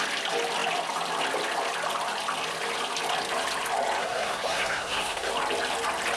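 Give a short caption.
Engine coolant running out of the radiator drain of a 1943 Willys MB jeep in a steady, unbroken stream.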